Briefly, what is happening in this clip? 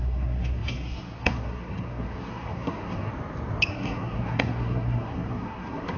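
Tennis balls struck by rackets and bouncing on a hard court during a baseline rally.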